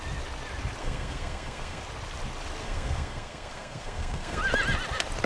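A horse whinnies once near the end, a short quavering call, over the low splashing and churning of a foal struggling stuck in mud. A few sharp knocks follow the whinny.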